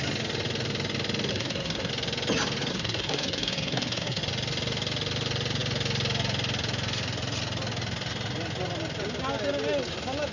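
A motor vehicle's engine idling steadily close by, with the voices of a crowd around it. A single sharp knock about two seconds in, and a voice rising near the end.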